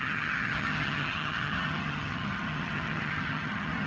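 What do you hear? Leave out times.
City buses with engines running, one idling at the stop and others moving off and driving past.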